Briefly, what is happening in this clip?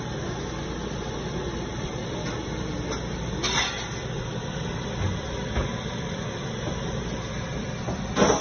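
Steady low rumbling kitchen background noise, with a few short sharp knocks and clatters of cookware.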